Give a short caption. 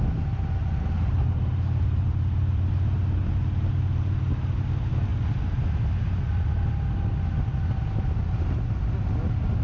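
Car driving along at steady speed: a constant low rumble of engine and road noise.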